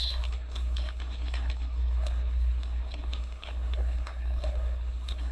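Computer keyboard typing: irregular, scattered keystrokes over a steady low hum.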